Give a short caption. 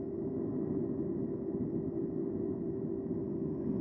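E-bike riding at a steady speed: a constant whining hum over rough wind and road noise on the camera's microphone, with no change in pitch.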